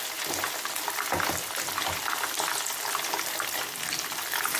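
Batter-coated paneer cubes deep-frying in hot oil in a pan: a steady sizzle dotted with many small crackles and pops.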